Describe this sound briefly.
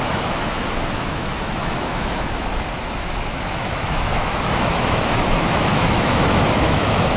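Pacific Ocean surf breaking on the shore.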